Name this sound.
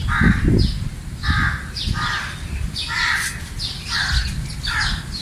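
crow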